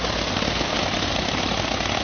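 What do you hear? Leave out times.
Water falling from an artificial rock waterfall fountain and splashing steadily into its foaming pool.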